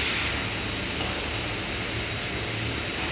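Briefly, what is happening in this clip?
Steady hum and hiss of a forge shop with a fully hydraulic die forging hammer's power unit running and no hammer blows.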